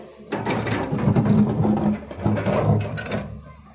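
Excavator digging: its steel bucket teeth scrape and crunch into stony soil over the diesel engine's low, steady hum. The crunching starts about half a second in and dies down near the end.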